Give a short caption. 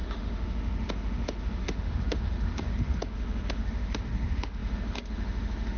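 Sharp taps of a steel chisel and rock hammer chipping at hard rock to loosen an agate nodule.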